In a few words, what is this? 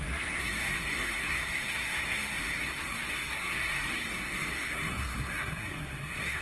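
wind noise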